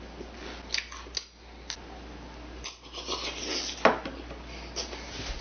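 Close mouth sounds of biting and chewing a Tim Tam chocolate biscuit: a handful of sharp crisp crunches and clicks, with a longer hissing slurp of milk about three to four seconds in.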